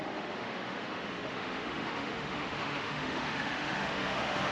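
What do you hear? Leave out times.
Willys CJ-2A Jeep's four-cylinder Go-Devil flathead engine running as the Jeep drives off and comes back.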